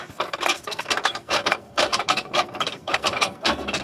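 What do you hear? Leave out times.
Hydraulic floor jack being pumped up under a car.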